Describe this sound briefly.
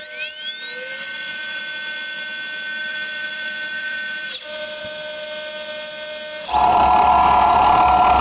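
CNC milling machine cutting aluminum with a 90-degree spotting drill used as a chamfer mill. The spindle and cut run steadily, and whining motor tones sweep up and down in pitch as the table moves.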